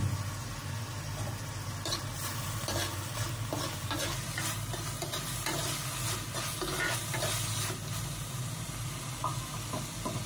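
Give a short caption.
Chopped vegetables frying in oil in a clay kadhai, sizzling steadily, while a steel ladle stirs and scrapes them against the clay in short irregular strokes.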